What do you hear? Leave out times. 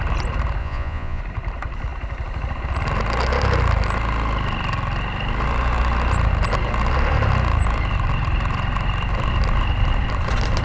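Motorcycle engine running steadily while riding a rough dirt road, with a steady whine over a heavy low rumble of wind buffeting the microphone.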